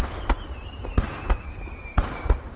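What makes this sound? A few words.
fireworks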